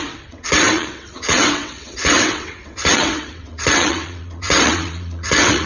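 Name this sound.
wrench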